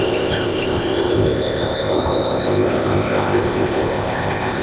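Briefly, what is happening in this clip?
Electric drive motor and gearbox of an eight-wheeled RC scale trial truck whining under load as it climbs a steep dirt slope. The pitch rises slowly, holds.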